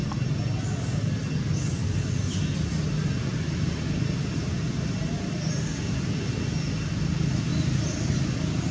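Steady low background rumble of road traffic, with a few faint short high chirps over it.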